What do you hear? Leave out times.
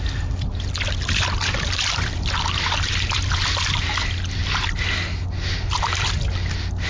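Shallow river water splashing and slopping in irregular bursts as a freshly caught fish is held and swished in it at the water's edge, with heavy breathing over it.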